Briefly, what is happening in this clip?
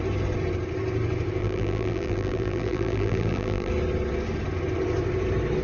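Small fishing boat's motor running steadily, its pitch rising and falling back a few times.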